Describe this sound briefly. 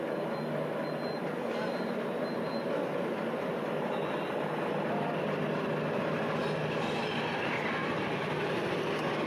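WDG3A ALCo diesel locomotive's 16-cylinder engine pulling a passenger train away from a station, a steady low drone that grows louder as it draws near, over the rumble and clatter of the coaches on the rails.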